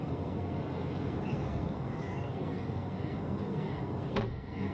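Steady low rumble, with a few faint high bird chirps about one and a half seconds in and a single sharp click near the end.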